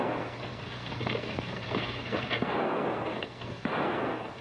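Rifle gunshots, several shots over a steady rushing rumble, with a low electrical hum underneath.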